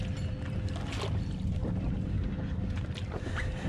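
Steady low rumble of wind and water around a small fishing boat, with a faint steady hum and scattered light clicks and knocks.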